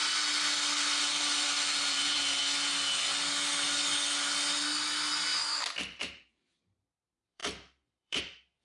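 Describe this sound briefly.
Makita DDF453 18V cordless drill-driver boring dowel holes into wood.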